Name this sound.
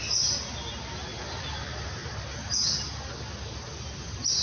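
animal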